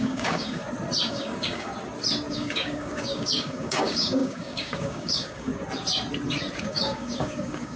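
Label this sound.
bird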